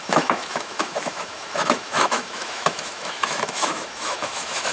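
Plastic passenger-side kick panel of a Ford F-150 being pulled off and handled: scattered soft clicks, taps and rubbing.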